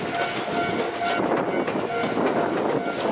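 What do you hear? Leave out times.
Japanese level-crossing warning bell ringing on and on in a rapid, even ding, while Tobu electric commuter trains run past with a rumble and the clatter of wheels over rail joints.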